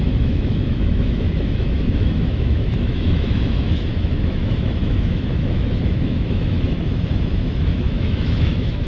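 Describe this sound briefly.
Double-stack intermodal freight cars rolling past on the main line: a steady, continuous rumble of steel wheels on rail.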